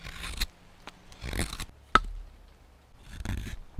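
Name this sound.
wood carving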